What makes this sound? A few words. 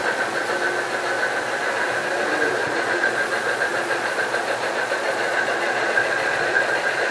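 model train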